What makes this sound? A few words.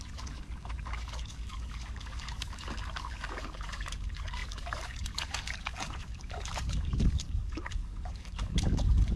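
fish splashing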